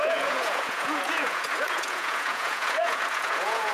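Several voices of players and touchline spectators calling out across an open football pitch, short shouts overlapping over a steady haze of background noise, with one louder call about three seconds in.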